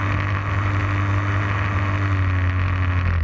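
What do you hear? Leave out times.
Small fixed-wing UAV's engine and propeller running steadily in flight, heard from an onboard camera with airflow rushing past.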